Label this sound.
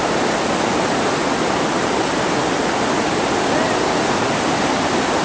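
rapids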